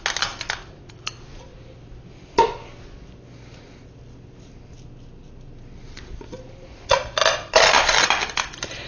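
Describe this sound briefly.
Whole coffee beans crunching and cracking under a stainless steel pot that is pressed and rocked down onto them, with the metal pot scraping and clinking.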